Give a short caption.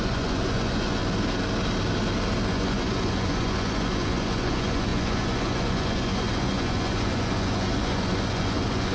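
Eurocopter EC130 helicopter heard from inside the cabin in cruising flight: its main rotor and Turbomeca Arriel 2B1 turboshaft engine make a loud, unchanging low drone with a rushing noise over it and a few faint steady high tones.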